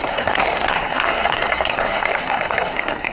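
Audience applause, heaviest in the first two seconds, then thinning to scattered claps and dying away near the end.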